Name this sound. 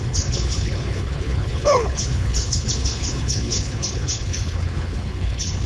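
bird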